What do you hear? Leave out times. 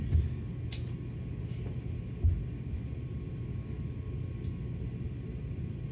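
Handling noise: scattered soft knocks and thumps.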